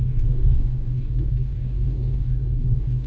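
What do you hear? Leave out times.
Steady low rumble inside a car's cabin as it drives slowly along a wet street in the rain, with only faint higher noise above the drone.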